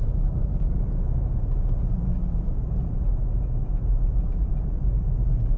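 Steady low rumble of a vehicle driving along a dirt road, with engine and tyre noise heard from inside the cab.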